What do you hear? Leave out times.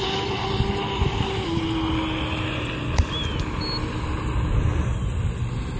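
Rivercat RC catamaran boat's brushless electric motor whining at speed on a 6S battery, its pitch rising and falling several times as it speeds up, passes and turns, with the hull's rush over the water beneath it.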